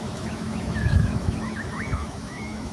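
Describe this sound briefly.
Soft low knocks and rustles of a portable gas stove's burner and hose being handled and fitted, with scattered short bird chirps in the background.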